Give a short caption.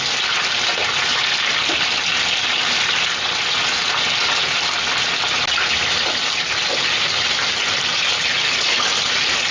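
Chicken karaage pieces, coated in potato starch, deep-frying in hot oil: a steady, dense sizzle with fine, high-pitched crackling (pachi-pachi).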